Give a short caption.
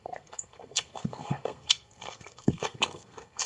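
Close-miked chewing and biting of pork curry and rice: a steady run of short, sharp wet clicks and crunches.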